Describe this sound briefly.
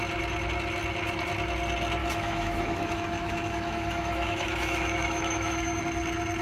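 Feeler toolroom lathe running: a steady hum with a constant whine from the spindle drive.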